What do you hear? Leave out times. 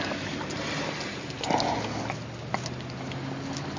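A collie licking a vanilla ice cream cone: a run of small wet licking and smacking clicks, over a faint low hum.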